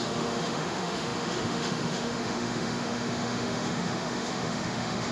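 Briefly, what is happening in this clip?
Komatsu PC1250SP crawler excavator's diesel engine running with a steady low hum, its steel crawler tracks clanking as the machine travels.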